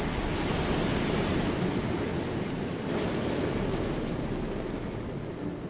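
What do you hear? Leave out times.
Ocean surf.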